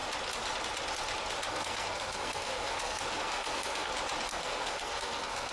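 Steam-driven weaving shed machinery: power looms clacking sharply several times a second over the steady din of the line shafting, belts and bevel gears driven by the mill's steam engine.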